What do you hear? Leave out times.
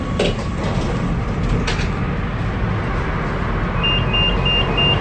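Tram halted at a stop with scattered clunks and clicks of the doors.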